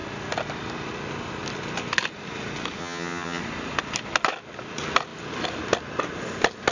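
Streetboard being handled on the concrete skatepark deck: a knock about two seconds in, then a run of sharp clacks from its wheels, trucks and plates in the last three seconds as it is flipped over and set back down. A steady machine hum runs underneath.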